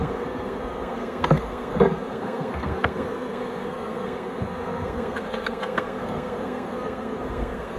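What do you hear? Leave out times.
Honeybees buzzing steadily around an open hive.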